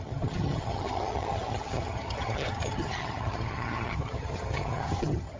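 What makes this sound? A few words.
wind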